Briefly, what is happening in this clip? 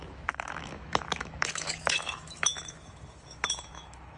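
Glass bottles breaking and clinking.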